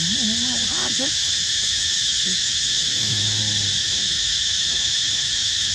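Steady outdoor insect chorus, high and unbroken. Two short pitched calls are heard behind it, one about a second in and a longer one around three seconds in.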